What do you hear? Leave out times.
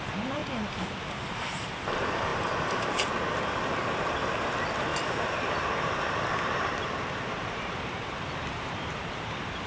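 Gas canister cooker (Firemaple Star X1) being lit.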